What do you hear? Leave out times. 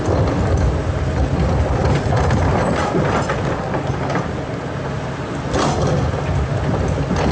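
Kobelco excavator's diesel engine running steadily under load.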